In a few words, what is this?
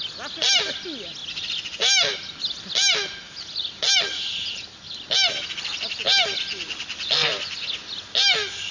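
goose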